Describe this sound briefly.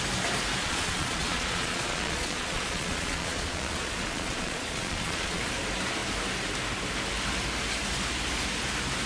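Model trains running on layout track.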